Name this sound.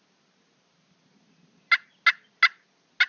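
turkey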